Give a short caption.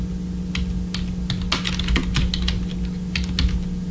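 Typing on a computer keyboard.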